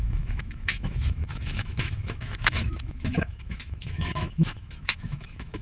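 Rustling and scraping of masking tape and paper being peeled off painted metal plates, with scattered light clicks and taps of a utility knife and hands on a wooden table.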